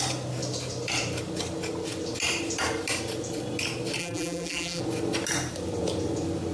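Metal spoon clinking and scraping against a ceramic plate as sugar and cinnamon are stirred together, in irregular taps with a couple of sharper clinks.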